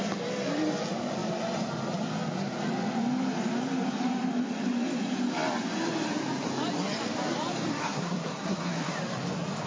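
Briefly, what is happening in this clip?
A field of speedway midget cars circulating slowly under caution, lining up two by two for a restart. Several engines run together, their revs rising and falling a little without any full-throttle surge.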